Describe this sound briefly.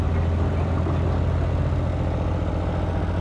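Tractor diesel engine running steadily at a low, even hum.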